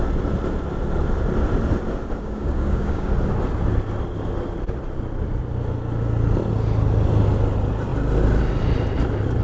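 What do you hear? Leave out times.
Motorcycle engine running under way, its note rising and falling with the throttle, over steady road and wind noise.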